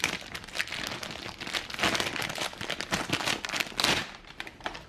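Clear plastic bag crinkling as an air ratchet is handled and unwrapped inside it, in dense irregular crackles that die away about four seconds in.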